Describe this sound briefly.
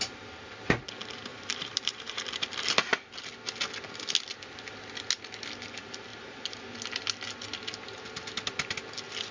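Plastic zipper bag of milk being handled on a countertop: crinkling and rapid small clicks as the zip seal is pressed shut and the bag is flattened.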